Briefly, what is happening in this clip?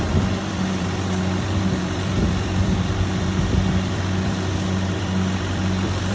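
Mini excavator's diesel engine running steadily with a regular pulsing throb, with a few knocks.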